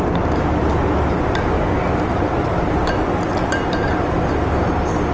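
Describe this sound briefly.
A metal spoon stirring a wet instant-coffee and powdered-sugar mixture in a glass bowl, with a few light clinks of the spoon against the glass, over a steady background hum.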